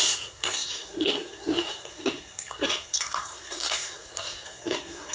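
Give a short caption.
A person biting and chewing food with irregular wet mouth smacks and small crunches.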